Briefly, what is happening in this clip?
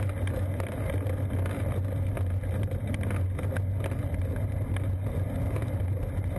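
Steady low rumble of wind and road vibration picked up by a seat-post-mounted GoPro camera on a moving bicycle, with tyre noise from the paved path.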